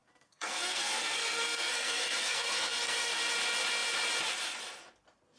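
Starter motor cranking a Subaru WRX's EJ20 flat-four boxer engine for about four seconds, starting abruptly and fading out. The compression gauge on cylinder 2 reads zero during it: the cylinder builds no compression.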